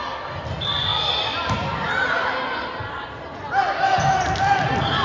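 Volleyball rally in a large echoing gym: the ball being struck with sharp hits, mixed with players' and spectators' voices.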